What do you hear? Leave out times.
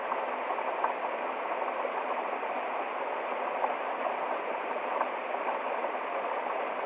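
Steady rush and splash of a small woodland waterfall running over rocks into a stream.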